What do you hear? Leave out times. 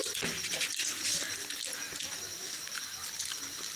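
Two people eating fried pakoras: biting and chewing mouth sounds, with a scatter of short clicks.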